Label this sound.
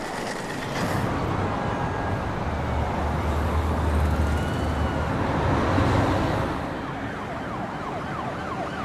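siren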